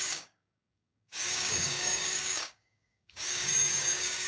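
Handheld power drill run against the wooden bench in steady bursts at one pitch. The first burst stops about half a second in, and two more follow, each about a second and a half long, with short silences between them.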